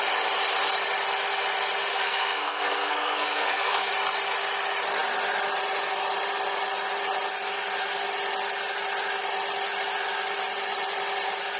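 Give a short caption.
Wood lathe running with a steady motor hum while a hand-held turning chisel scrapes and cuts into the spinning wood, a continuous rasping noise.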